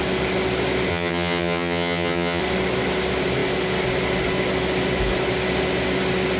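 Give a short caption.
Longer Ray5 10W diode laser engraver running while cutting 6 mm wood: a steady fan hum with pitched motor tones that start, stop and change abruptly a few times as the laser head moves.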